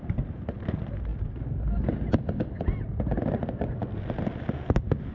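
Aerial fireworks display: a rapid run of shell bursts and crackling pops, with sharper single bangs a little past two seconds and about five seconds in.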